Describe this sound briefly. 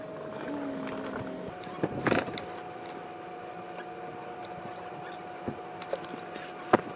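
Small clicks, clinks and rustles of hands working automotive wire: twisting stripped ends together, handling connectors and tools, and picking up a soldering iron.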